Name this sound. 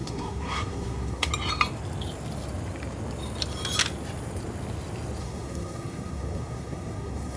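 cup lid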